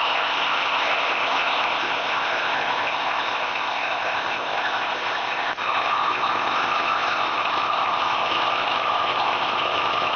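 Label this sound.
model locomotive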